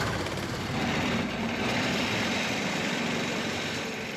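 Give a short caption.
Hydraulic vibratory pile driver (vibro hammer) on an excavator's boom shaking a steel pile down into the riverbed: a loud, steady mechanical buzz.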